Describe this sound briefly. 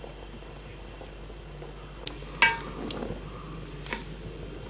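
Spoon stirring milk and rice in a metal pan over a wood fire.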